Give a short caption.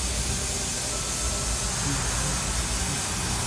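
Steady hiss of steam from a small steam locomotive standing in steam on a turntable, with a low rumble underneath.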